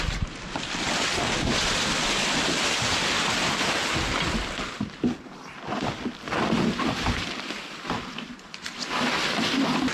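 Nylon tent fabric rustling and sliding as a dome tent is collapsed, loudest in the first half, followed by a few sharp knocks.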